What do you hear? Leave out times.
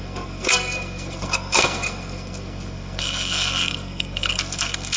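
A few sharp metallic clicks and clunks as the sheet-metal shroud and its bolts go back onto a Kohler K-Series engine.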